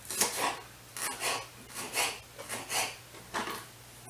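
Kitchen knife slicing through a bell pepper on a cutting board: a run of short crunching, scraping cuts, roughly one every half second.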